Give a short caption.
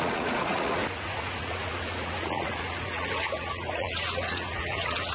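Shallow river water rushing over a line of rocks, a loud, steady rush.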